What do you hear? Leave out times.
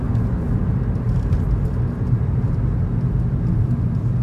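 Car cabin road noise while driving.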